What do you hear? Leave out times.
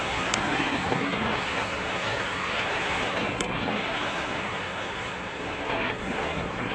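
Wind rushing over the microphone of a camera riding on a moving motorcycle, a steady roar that swells and eases, with the bike's engine buried beneath it.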